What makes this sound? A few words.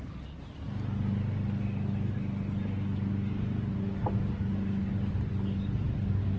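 motor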